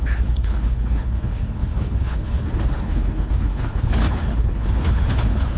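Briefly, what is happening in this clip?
KMB double-decker bus's diesel engine and drivetrain heard from on board, a steady low rumble while the bus drives along.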